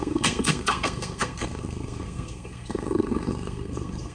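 Kitten purring steadily, a low pulsing rumble that swells with each breath, twice. Several quick kissing smacks in the first second and a half.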